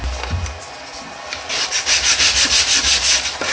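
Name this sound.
sandpaper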